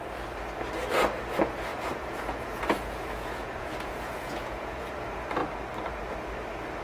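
Light handling sounds of a wooden jig and a leather sheet being laid down and positioned on a cutting mat: a few scattered short knocks and scuffs, the sharpest around one and a half and two and a half seconds in.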